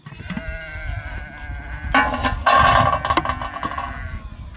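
Livestock bleating: a few long pitched calls in a row, loudest in the middle.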